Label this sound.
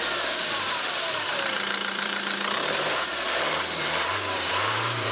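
diesel engine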